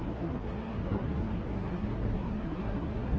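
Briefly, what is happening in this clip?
Ocean surf washing onto a sandy beach in a steady rush, with wind buffeting the microphone in low gusts.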